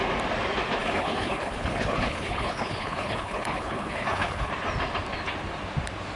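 Kashi Vishwanath Express passenger train running away along the track, its wheels clacking over the rail joints under a steady rumble that slowly fades as it recedes.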